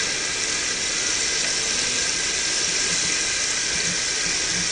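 Battered chicken pieces deep-frying in hot oil in a large aluminium wok, a steady sizzle, with one short knock at the very start.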